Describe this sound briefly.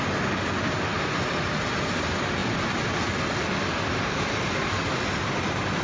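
E5-series Shinkansen train running past a station platform, slowing to a stop: a steady rolling rumble with an electric motor whine that slowly falls in pitch.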